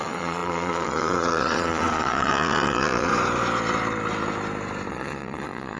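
Primal RC Raminator 1/5-scale monster truck's two-stroke gas engine running under throttle as the truck drives along the road; it grows louder about one and a half to two and a half seconds in, then fades with its pitch falling as the truck moves away.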